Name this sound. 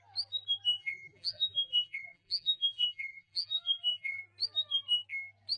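songbird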